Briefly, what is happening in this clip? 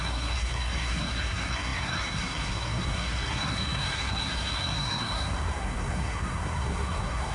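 Pair of Class 37 diesel locomotives with English Electric V12 engines rumbling in the distance as they approach.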